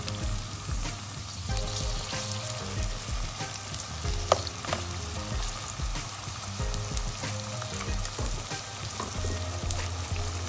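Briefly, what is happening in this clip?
Sliced onions frying in oil in a non-stick wok, sizzling steadily, with a spatula stirring them and knocking against the pan a few times.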